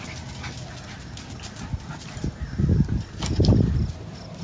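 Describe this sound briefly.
Five-week-old Labrador puppies' claws clicking on a concrete porch as they trot about.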